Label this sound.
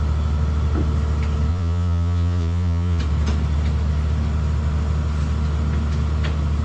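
excavator engine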